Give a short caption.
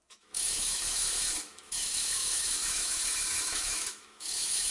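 Wood lathe turning a bark-covered mastic tree wood blank.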